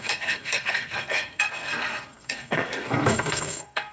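A metal spoon scraping and clinking against the bottom of a cast iron skillet, loosening the cracklings from the leftover frying grease. The scraping comes in quick repeated strokes, is loudest just before it stops near the end.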